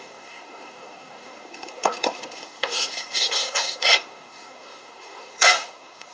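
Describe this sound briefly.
Metal spoon clinking and scraping against a baking tray while spreading tomato sauce on small pizza bases.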